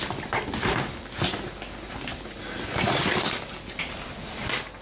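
A handbag being rummaged through: rustling with small clicks and knocks, a busier stretch a little past halfway, and one sharp click near the end.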